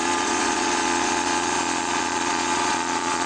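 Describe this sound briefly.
Vacuum sealer pump running steadily as it draws the air out of a long bag holding a salted meat leg.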